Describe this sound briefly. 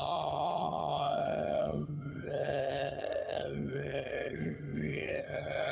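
A man's voice doing Mongolian-style throat singing: a low drone held on one pitch.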